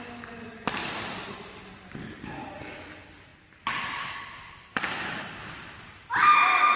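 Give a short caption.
Badminton rally in a large hall.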